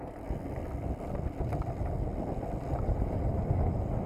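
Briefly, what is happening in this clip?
Mountain bike rolling fast along a dirt trail, heard from a handlebar-mounted camera: wind buffeting the microphone and tyres running over the ground, with scattered clicks and rattles from the bike over bumps.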